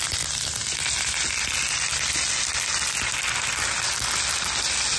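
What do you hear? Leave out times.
Butter sizzling and crackling steadily on a hot flat-top griddle as corned beef hash mix is pressed into it inside egg rings.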